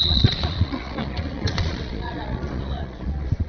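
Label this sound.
whistle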